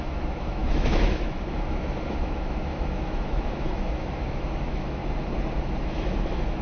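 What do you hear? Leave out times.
Interior of an ADL Dart SLF single-deck bus under way: its engine and drivetrain run steadily under load with road noise.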